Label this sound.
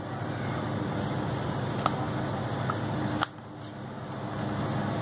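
paper packet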